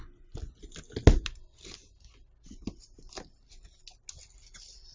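Cardboard box being opened: packing tape tearing and cardboard flaps pulled apart, giving a string of crackles and scrapes with one loud knock about a second in.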